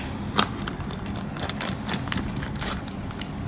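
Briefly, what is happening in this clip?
Crinkling and handling of a water-filled plastic bag in a plastic tub, heard as scattered light clicks and crackles, with the bag being snipped by scissors.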